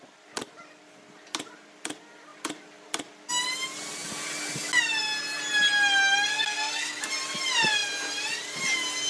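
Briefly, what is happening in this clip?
SOYI pneumatic brad nailer firing into pine slats.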